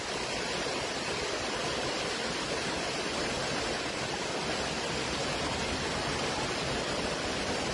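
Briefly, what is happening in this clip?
Torrential wind-driven rain in a strong storm, falling on and around a corrugated metal roof: a steady, dense hiss of downpour with no let-up.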